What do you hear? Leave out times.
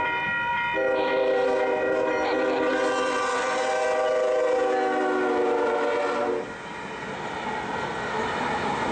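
Union Pacific ES44AC locomotive horn sounding a grade-crossing sequence of blasts.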